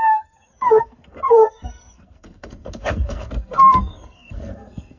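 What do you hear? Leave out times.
Hunting hound barking.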